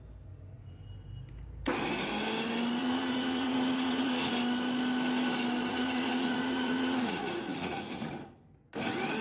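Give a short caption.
Usha Colt Plus MG 3772 750 W mixer grinder grinding garlic cloves in its small stainless-steel jar.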